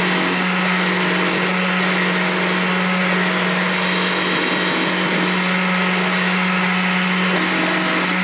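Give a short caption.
Stihl electric chainsaw running at a steady, even pitch as it cuts material away from the side of a small log being carved into an owl.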